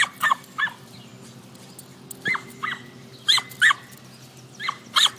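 A small dog yipping: about ten short, high-pitched yips, each dropping in pitch, in quick clusters of two to four.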